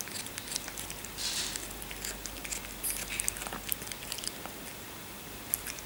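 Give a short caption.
A cat chewing and crunching pieces of diced raw cucumber: faint, irregular crunches and clicks, a few small clusters coming closer together.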